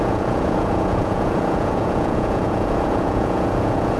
this is a dark and infrequently visited narrow corner, between houses and the railroad embankment. an aircon ventilator is slightly moving, another train passes.